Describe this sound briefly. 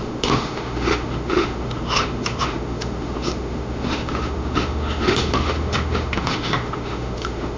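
A person eating cereal with a metal spoon from a bowl: crunchy chewing and biting, with irregular sharp clicks of the spoon against the bowl.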